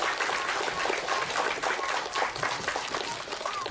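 Audience applause: many people clapping together, dense and steady, then thinning out near the end.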